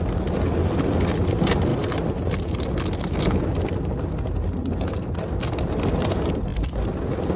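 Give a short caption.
Plastic snack wrapper crinkling with quick clicks and rustles as it is handled and opened, over a steady hiss of rain on the car roof.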